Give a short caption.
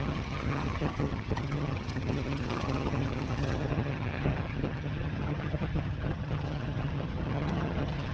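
Wind buffeting the action camera's microphone over the steady crunch and rumble of mountain-bike tyres rolling fast on a gravel track, with the bike rattling over small bumps.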